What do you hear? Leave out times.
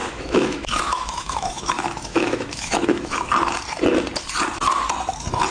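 Hard coloured ice sticks being bitten and chewed, a dense run of sharp cracks and crunches. Short high-pitched falling whines recur among the crunching.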